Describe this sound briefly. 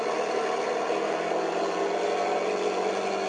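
Simulated P-51 warbird engine sound from an RC sound card, played through two TT-25 tactile transducers mounted in the model's foam airframe, running steadily at idle.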